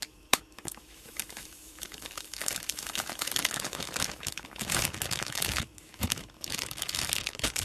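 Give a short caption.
A Lysol disinfecting wipes soft plastic pack and a wet wipe handled right at the microphone: the wipe pulled out of the pack, the plastic crinkling, and the wipe crumpled and rubbed. It comes in stretches of busy rustling with sparser crackles and clicks between them.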